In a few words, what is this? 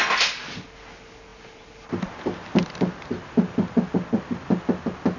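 knocking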